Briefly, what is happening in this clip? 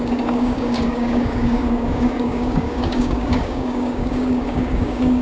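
Mountain bike rolling at speed: a steady hum from the bike, with wind buffeting the camera microphone underneath.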